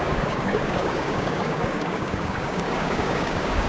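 Small, shallow brook trout stream running over rocks, a steady rush of water.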